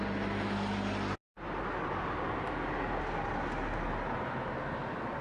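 Street traffic noise with a motor vehicle's engine hum growing a little louder. It cuts out abruptly for a moment just under one and a half seconds in, then gives way to a steadier, quieter hiss of street ambience.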